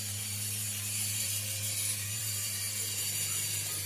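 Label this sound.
machine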